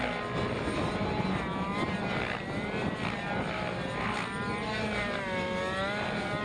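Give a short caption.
Gas-engined Wiplash Gasser RC helicopter, with a rotor of about 1.7 m, flying aerobatics: the engine and rotor sound rises and falls in pitch again and again as the model is thrown through its manoeuvres.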